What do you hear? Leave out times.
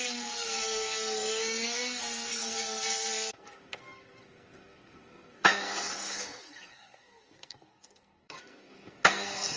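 Angle grinder with a sanding disc running against wooden strips, its motor pitch wavering as the load changes.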